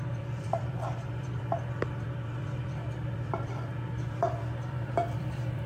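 A wooden spoon and a frying pan knock lightly against a metal cake pan as hot caramel is poured and scraped in. There are about eight short clicks, irregularly spaced, the loudest a little past the middle, over a steady low hum.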